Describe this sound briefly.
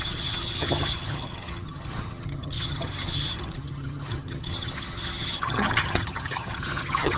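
Spinning reel being cranked to retrieve a lure.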